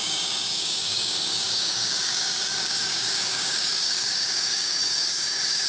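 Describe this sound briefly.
Cessna Citation II's Pratt & Whitney JT15D turbofan being started: a whine that climbs steadily in pitch as the engine spools up.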